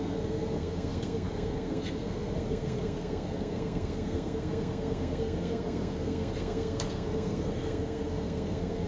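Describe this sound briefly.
Steady roar of a welding booth's fume-extraction blower, with a constant hum.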